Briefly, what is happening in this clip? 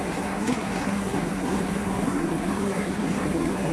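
Hermetic refrigeration compressor of a single-stage vapour-compression unit running with a steady hum.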